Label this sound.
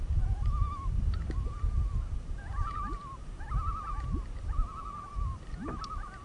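fishing reel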